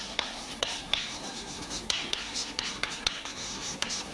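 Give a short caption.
Chalk writing on a chalkboard.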